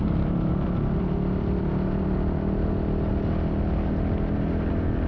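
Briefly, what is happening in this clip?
A motor vehicle's engine running while driving through city traffic, with road noise.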